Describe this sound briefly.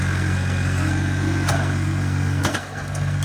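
Vehicle engine running steadily at idle, its pitch shifting a few times as the engine speed changes.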